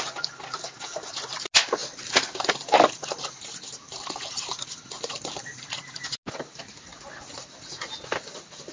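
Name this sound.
bamboo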